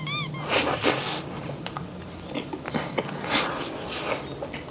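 Close-miked biting and chewing of soft, spongy red velvet sandwich cake with cream filling: soft moist smears and small mouth clicks. A short twinkling chime plays at the very start, and a faint steady hum lies underneath.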